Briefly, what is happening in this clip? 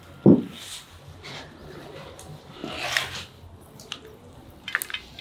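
Cooked meat and vegetables being handled in a ceramic serving bowl.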